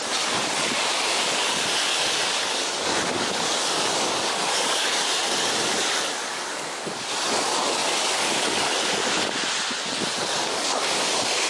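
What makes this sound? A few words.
ocean surf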